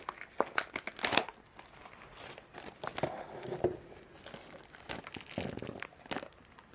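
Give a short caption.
Clear plastic shrink-wrap being peeled and torn off a DVD case and crumpled in the hand: irregular crinkling with many sharp crackling snaps.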